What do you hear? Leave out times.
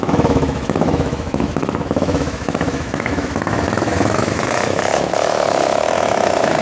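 Classic British scrambler motorcycle engine running loud with a rapid, rough exhaust beat, revving up and down as it is ridden and accelerated.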